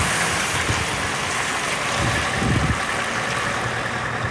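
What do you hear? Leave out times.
Scania R580's V8 diesel engine running at low revs as the hooklift truck drives slowly and turns to a stop.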